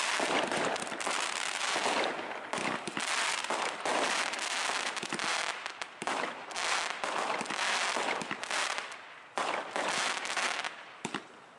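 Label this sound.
fireworks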